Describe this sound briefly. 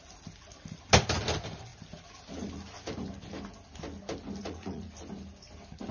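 Silicone spatula stirring pak choy through a thin, bubbling sauce in a wok: wet sloshing and irregular small ticks and pops.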